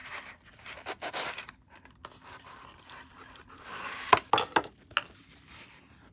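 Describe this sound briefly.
Hands handling a jewellery box and its foam insert while lifting out a ball-chain necklace: irregular scraping and rustling.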